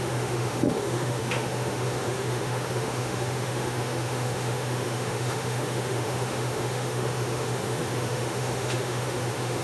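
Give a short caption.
Kitchen tap running steadily into a metal sink.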